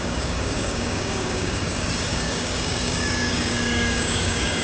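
Engine of a radio-controlled model Hawker Hurricane flying past: a steady drone that grows a little louder around three to four seconds in, then eases off.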